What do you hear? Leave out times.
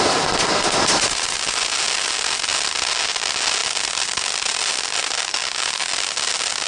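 Ground fountain firework, a fan-shaped silver sparker fountain, burning with a steady spraying hiss and loud crackling.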